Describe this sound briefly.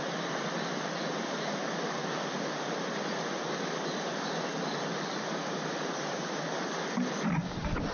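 Steady rushing of a shallow, rocky stream flowing around the wader.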